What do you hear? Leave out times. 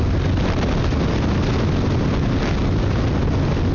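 Loud, steady wind rush over the microphone of a moving rider's camera, with a steady low hum underneath.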